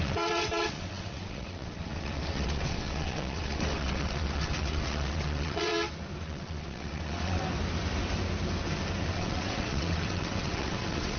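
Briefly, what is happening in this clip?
Bus engine running steadily, heard from inside the cabin, with three short honks of a vehicle horn.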